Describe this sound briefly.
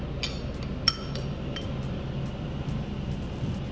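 Metal spoon clinking against a small glass bowl while serving toppings: a few sharp clinks.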